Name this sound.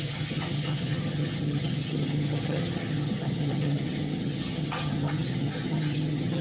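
frying pan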